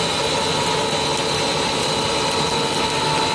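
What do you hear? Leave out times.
Three-screw cast stretch film production line running: a steady machine drone with several constant whining tones, unchanging throughout.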